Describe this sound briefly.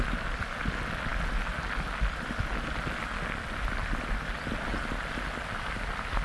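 Alka-Seltzer tablet fizzing in a glass of water, picked up by a piezo contact microphone in the water and amplified: a dense crackle of tiny popping bubbles, like rain.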